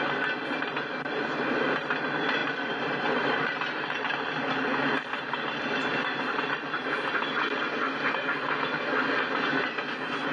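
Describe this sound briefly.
Freight cars rolling steadily past: a continuous rumble of steel wheels on rail, with scattered clicks and clanks as the wheels cross joints.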